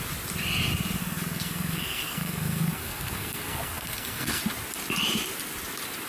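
Leopard growling twice: a long, low growl of about a second and a half, then a shorter one. A couple of soft knocks follow near the end.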